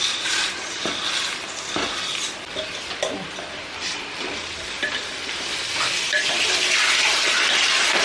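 Washed rice tipped into hot ghee and onions in a pressure cooker and stirred with a wooden spatula: frying and sizzling, with scrapes and knocks of the spatula against the pot. The sizzle grows louder from about two-thirds of the way through.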